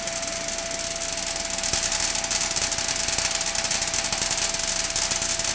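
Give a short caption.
A high-voltage Tesla-coil apparatus first runs with a steady hum of several held tones.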